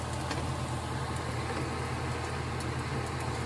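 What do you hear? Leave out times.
Steady low motor hum that does not change, with a few light clicks of a plastic spatula against a non-stick frying pan and a glass bowl as fried pork cubes are moved.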